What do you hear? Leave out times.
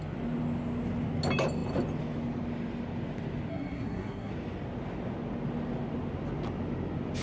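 Fuel tanker truck's diesel engine idling steadily.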